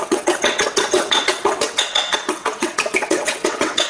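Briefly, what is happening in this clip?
Eggs being beaten with a fork in a bowl.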